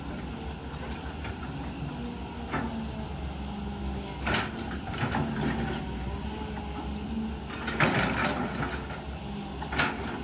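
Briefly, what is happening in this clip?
Hydraulic excavator's diesel engine running steadily under load, with scattered sharp clanks and knocks from the bucket and rock as it works.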